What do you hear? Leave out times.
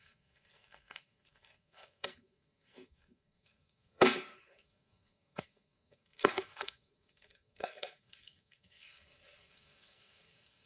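A hatchet chopping at a bamboo pole laid on a log: scattered sharp chops.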